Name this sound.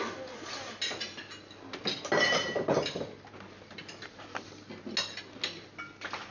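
cutlery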